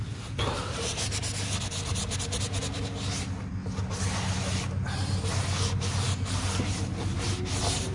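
Paper towel scrubbing over a black plastic kayak bulkhead, wiping off plastic cleaner before gluing: a continuous scratchy rubbing that starts about half a second in, over a steady low hum.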